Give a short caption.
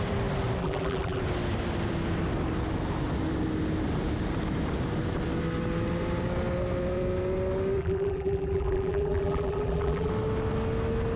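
Race vehicle engine running hard on a track. Its pitch rises and falls in long, smooth sweeps as it speeds up and slows, over a steady rush of noise.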